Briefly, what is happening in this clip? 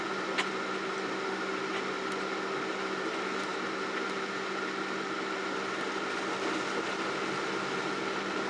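Off-road vehicle driving along a rutted forest track, with irregular knocks and rattles as it rides over the bumps.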